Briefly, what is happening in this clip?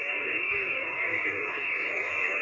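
Amateur radio receiver on the 20-meter band hissing steadily with band noise through a narrow voice passband: the calling station is too weak to be heard on the hamstick antenna.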